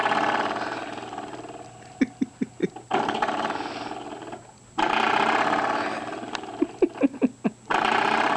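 Coiled-spring door stopper flicked three times, each time a buzzing boing that fades over two or three seconds. Between the twangs come a few light clicks and taps of the spring.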